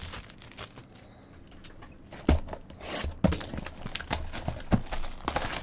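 Plastic shrink wrap being torn and crinkled off a sealed baseball trading-card box. Two sharp knocks come about two and three seconds in.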